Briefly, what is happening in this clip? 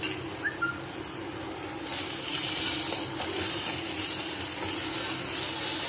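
Chopped onions sizzling steadily in hot oil in a nonstick kadai.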